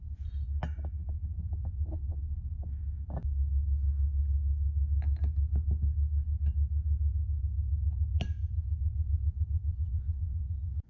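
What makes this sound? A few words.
machine rumble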